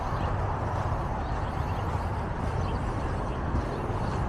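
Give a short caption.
Steady open-air background noise: a low rumble under an even hiss, with no single event standing out.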